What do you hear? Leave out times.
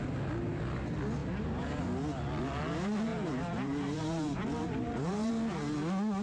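Yamaha YZ125's two-stroke single-cylinder engine at race throttle, its pitch rising and falling again and again as it revs out and shifts through the gears.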